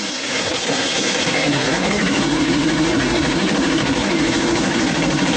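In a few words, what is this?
diesel generator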